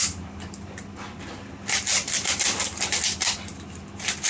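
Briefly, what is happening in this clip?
Plastic 3x3 Rubik's Cube being turned fast by hand during a solve.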